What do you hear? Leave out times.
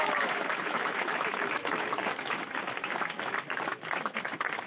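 A small crowd applauding, many hands clapping steadily and slowly getting quieter.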